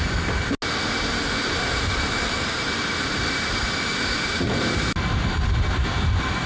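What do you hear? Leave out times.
Steady high-pitched whine over a low rumble from a parked Antonov An-124-100 cargo aircraft and its ground machinery.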